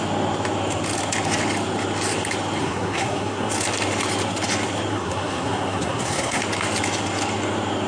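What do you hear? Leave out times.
Scissors snipping through glossy ribbon, trimming off the overlong ribbon ends.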